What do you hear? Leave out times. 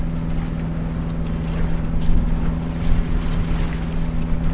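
Sailboat's inboard engine running steadily at cruising speed while motor-sailing, a constant low hum, with a gusty rumble of wind on the microphone.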